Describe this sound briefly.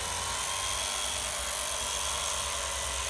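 Ryobi reciprocating saw with a bimetal blade running steadily while cutting into a rotten wooden window sill.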